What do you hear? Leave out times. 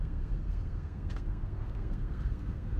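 Street traffic.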